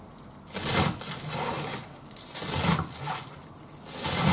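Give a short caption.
Kitchen knife slicing through a head of napa cabbage on a wooden cutting board.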